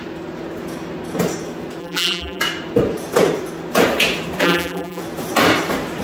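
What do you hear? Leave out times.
A long cardboard shipping box being cut and torn open by hand: rips of tape and cardboard and knocks of the box.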